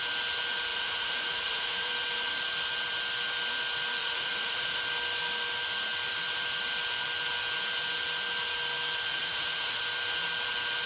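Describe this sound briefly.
DeWalt 611 trim router on a CNC machine spinning a small end mill through quarter-inch aluminium plate: a steady high whine with cutting hiss.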